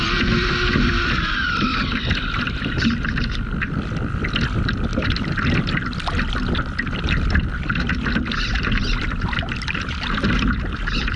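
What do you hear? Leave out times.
Water rushing and splashing past the hull of a radio-controlled Laser model yacht sailing through choppy water, with irregular wave slaps and wind buffeting the deck-mounted camera's microphone. A thin steady whine runs underneath.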